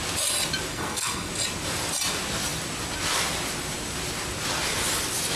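Chef's knife blade scraping and tapping against a plate while gathering julienned garlic: three short strokes about a second apart, then fainter rubbing.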